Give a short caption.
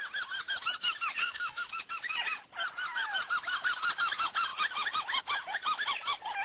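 White-browed crake calling.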